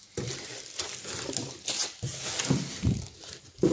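Clear plastic wrap around spare circular saw blades crinkling and rustling as they are handled, with a sharp knock near the end.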